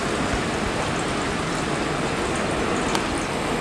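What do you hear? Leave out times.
Steady noise of a coastal storm: wind gusting and heavy rain falling, with some wind rumble on the microphone.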